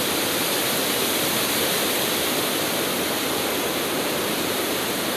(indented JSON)
{
  "title": "The noise of the wind in the forest, Russia, The White Sea. - The noise of the wind in the forest.",
  "date": "2015-06-21 22:09:00",
  "description": "The noise of the wind in the forest.\nШум ветра в лесу.",
  "latitude": "63.91",
  "longitude": "36.93",
  "timezone": "Europe/Moscow"
}